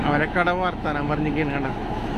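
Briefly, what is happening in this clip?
Small wooden motor boat's engine running steadily while under way, a constant low drone.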